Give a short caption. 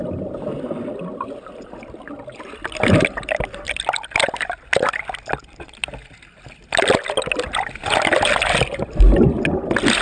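Water splashing and sloshing around a swimmer beside a small boat, with water washing over a camera microphone held at the surface.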